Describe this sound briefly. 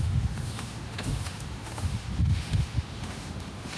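Footsteps and phone-handling noise on a handheld phone's microphone while walking.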